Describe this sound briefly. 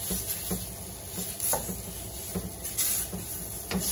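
Coated shrimp sizzling in a hot nonstick pan.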